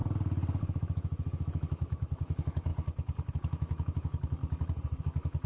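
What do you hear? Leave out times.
Royal Enfield single-cylinder motorcycle engine running at low revs with a steady, even thump, the bike riding slowly over a loose stony track.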